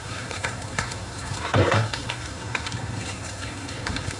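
Freshly baked Turkish börek in its tray crackling as it is handled, with light clicks throughout and a loud knock about 1.5 s in.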